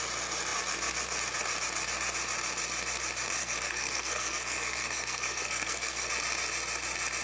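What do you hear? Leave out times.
A low hum.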